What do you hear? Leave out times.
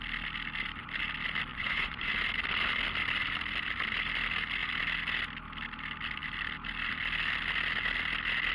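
Off-road vehicle's engine running steadily along a dirt trail, a constant hum under a loud hissing rush.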